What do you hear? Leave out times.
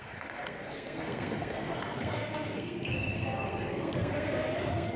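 A basketball bouncing on a hardwood gym floor during play.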